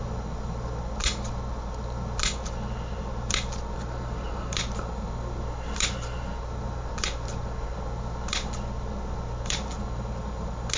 Sound effects > Objects / House appliances
OBJOffc-Blue Snowball Microphone Scissors, Small, Snipping Nicholas Judy TDC
Small scissors snipping.
foley, small, Blue-Snowball, scissors, Blue-brand, snip